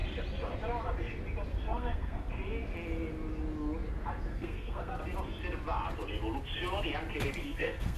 "It’s five o’clock on Thursday with bells, post-carding and howling dog in the time of COVID19" Soundwalk
Chapter XC of Ascolto il tuo cuore, città. I listen to your heart, city
Thursday, May 28th 2020. San Salvario district Turin, walking to Corso Vittorio Emanuele II and back, seventy-nine days after (but day twenty-five of Phase II and day twelve of Phase IIB and day six of Phase IIC) of emergency disposition due to the epidemic of COVID19.
Start at 4:50 p.m. end at 5:19 p.m. duration of recording 29’13”
The entire path is associated with a synchronized GPS track recorded in the (kmz, kml, gpx) files downloadable here:
Torino, Piemonte, Italia, 28 May 2020